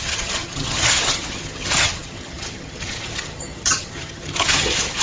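Saree fabric rustling and swishing as it is unfolded and spread out by hand, with a few sharper crinkles, clearest about two seconds in and again near four seconds.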